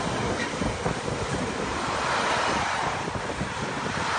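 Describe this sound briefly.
Container freight train approaching and passing through at speed.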